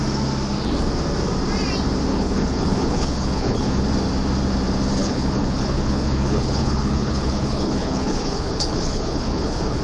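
Steady engine hum and road noise heard from inside a city minibus as it drives.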